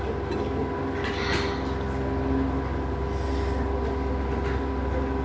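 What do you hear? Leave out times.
A steady mechanical hum with several fixed tones runs throughout, with scattered light clicks and clinks of a spoon and bowl and soft eating sounds as someone eats at a table.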